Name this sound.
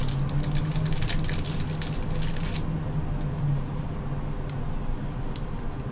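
plastic bag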